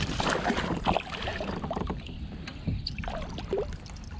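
Knocks, rustles and water noise in and around a kayak while a hooked big pickerel is brought alongside for netting. The short, irregular knocks come scattered throughout.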